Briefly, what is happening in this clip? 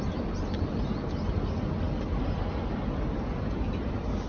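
Steady rushing of a swollen, muddy urban stream running high after rain, with a deep low rumble underneath. Faint short high chirps come and go over it.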